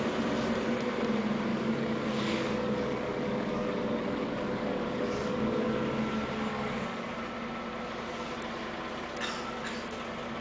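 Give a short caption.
Scania N94UA articulated city bus heard from inside the passenger cabin while under way.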